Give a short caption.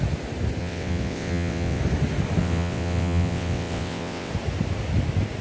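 Small waves breaking and washing up a sandy beach, with wind gusting on the microphone in uneven low rumbles.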